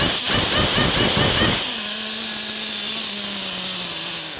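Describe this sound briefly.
Traxxas TRX 3.3 two-stroke nitro glow engine, run off the model.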